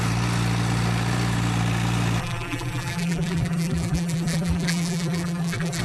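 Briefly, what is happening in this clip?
Allis-Chalmers CA tractor's four-cylinder gasoline engine running at a steady speed.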